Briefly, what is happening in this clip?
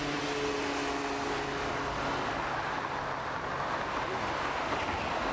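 Four-engine Airbus A340 airliner landing: a steady jet rumble with several held engine tones, growing into a louder, broader roar around touchdown and the rollout.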